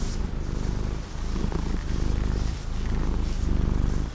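Soft rubbing of knit knee socks as hands stroke them on the legs. Under it runs a low pulsing rumble in stretches about a second and a half long, with short breaks between.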